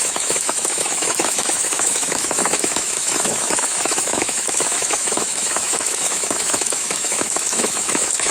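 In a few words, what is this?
rain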